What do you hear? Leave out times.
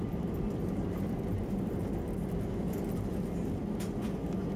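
Cabin noise of an Airbus A320 rolling out on the runway just after touchdown: a steady low rumble of the engines, airflow and wheels on the runway as the jet slows with its ground spoilers up.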